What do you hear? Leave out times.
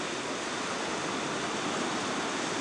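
Ocean surf washing onto a beach.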